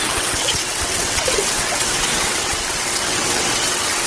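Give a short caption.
Shallow creek water running and trickling over stones, steady throughout.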